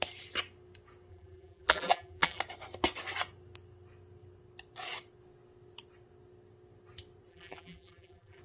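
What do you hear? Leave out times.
Plain yogurt being spooned into a plastic mixing bowl.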